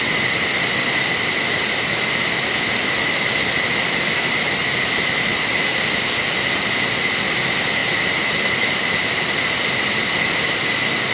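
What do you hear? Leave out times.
F-15SG's turbines running steadily during start-up: a constant high-pitched whine over a rushing hiss, with no change in pitch or level.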